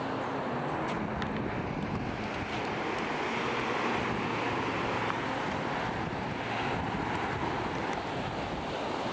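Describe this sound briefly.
Baltic Sea surf breaking on a sandy beach as a steady wash of noise, with wind buffeting the microphone.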